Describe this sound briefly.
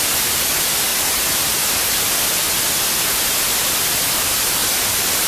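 Loud, steady hiss of static, strongest in the high range and unchanging throughout, with no sound of the match coming through.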